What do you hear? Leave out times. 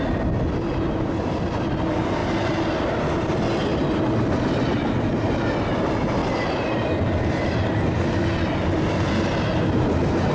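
CSX double-stack intermodal freight train rolling past close by.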